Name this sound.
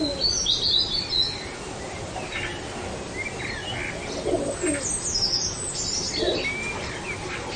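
songbirds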